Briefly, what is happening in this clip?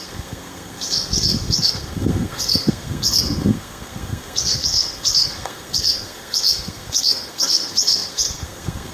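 Barn swallow alarm calls.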